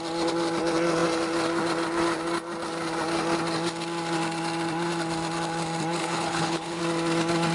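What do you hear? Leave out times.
Oster countertop blender motor running at speed, smashing a jar full of paintballs, with the clatter of the balls being broken against the glass jar.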